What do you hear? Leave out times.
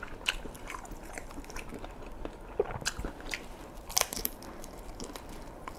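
Close-up chewing of fried red tilapia, with many short crisp crunches and wet mouth sounds.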